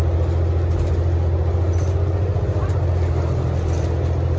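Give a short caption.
Interior of a New Flyer Xcelsior XDE60 diesel-electric hybrid articulated bus under way: a steady low drone of the drivetrain mixed with road noise.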